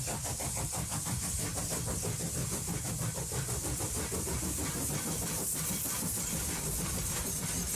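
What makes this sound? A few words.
steam locomotive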